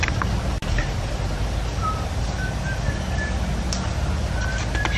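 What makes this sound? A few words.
bird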